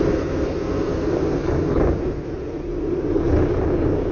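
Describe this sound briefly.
Renfe Cercanías commuter train running, heard from inside the carriage.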